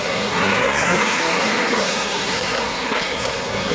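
Off-road buggy's engine idling, revved briefly about half a second in and settling back to a steady idle.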